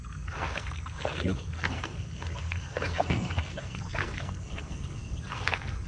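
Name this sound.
footsteps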